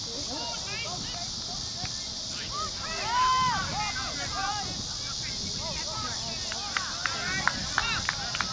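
Distant shouts from players and spectators across a youth soccer field, one held call standing out about three and a half seconds in, over a steady high hiss. A run of sharp clicks comes in the last few seconds.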